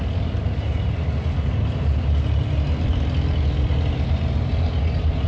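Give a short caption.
Steady low mechanical rumble with a few held pitched tones in it.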